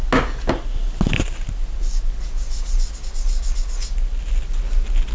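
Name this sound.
marker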